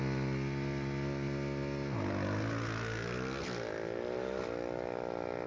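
Sport quad's engine held at steady high revs for about two seconds, then dropping and revving up and down in quick sweeps as it launches and accelerates away, settling to a steady note near the end.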